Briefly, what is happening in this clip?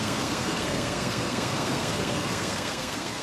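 Plasser & Theurer PM 1000 URM track formation rehabilitation machine running, a steady noisy rush of machinery and moving ballast.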